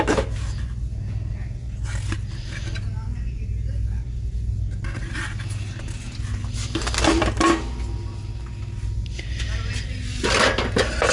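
Framed decorative signs clacking and rattling against wire store shelving as they are pulled out and handled, a few sharp knocks, the loudest a little past halfway. A steady low hum runs underneath.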